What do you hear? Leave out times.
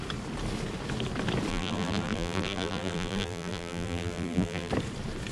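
Mountain bike being ridden over a rough trail: steady tyre and trail noise with frequent small clicks and knocks from the bike.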